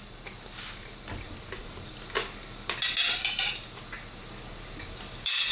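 A fork clinking and scraping on a plate as pieces of ham are picked up: a few short clinks, a longer rattling scrape just before the middle, and the loudest clink about five and a half seconds in.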